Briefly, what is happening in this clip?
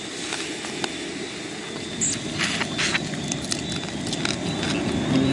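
Steady low outdoor rumble.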